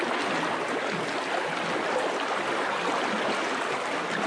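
Water rippling and lapping along the bow of a Novacraft Prospector canoe as it is paddled through calm lake water: a steady wash with small splashes and ticks.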